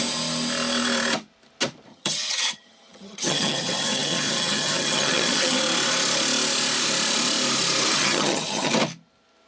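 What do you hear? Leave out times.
Cordless drill with a hole saw boring through wooden wall boards: a short run.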